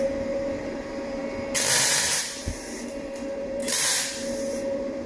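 Small bodywork MIG welder with argon/CO2 shielding gas laying two tack welds on a galvanised steel repair panel. Each tack is a crackling, hissing burst of about a second, the two about two seconds apart, over a steady hum.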